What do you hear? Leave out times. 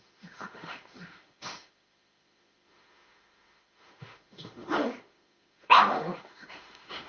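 Pug barking in short bursts.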